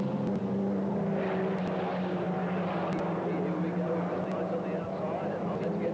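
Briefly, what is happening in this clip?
Engines of several small saloon race cars running together in a steady drone as they lap the track, swelling a few times as cars pass.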